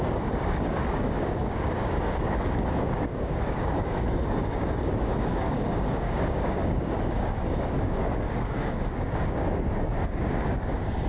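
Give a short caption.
Steady loud rushing of wind and road noise on a fast-moving, low-mounted camera, with highway traffic.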